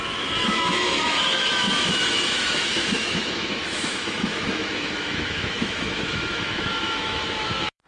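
DB class 442 Talent 2 electric multiple unit passing close by: the whine of its electric traction motors over the rolling rush, with knocks in pairs as the wheels run over rail joints. The sound cuts off suddenly shortly before the end.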